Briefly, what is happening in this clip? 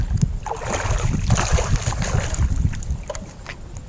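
Wind buffeting the microphone as a steady low rumble.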